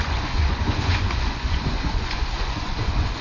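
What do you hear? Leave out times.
Water splashing and sloshing from a swimmer's front-crawl strokes, over a steady low rumble of wind and handling noise on an action camera's microphone.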